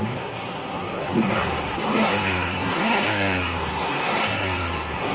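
Car engine revving up and down several times.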